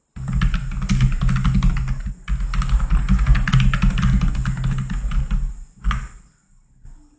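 Typing on a computer keyboard: a quick run of key clicks with a short pause partway through, then a single keystroke about five and a half seconds in.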